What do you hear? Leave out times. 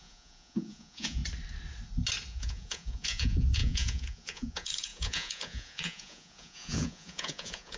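Socket ratchet clicking in irregular runs, with a few knocks of metal tools, while the cylinder head nuts of a Volkswagen Type 1 engine are loosened.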